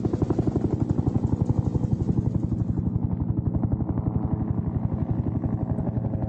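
Helicopter rotor beating steadily, about ten beats a second.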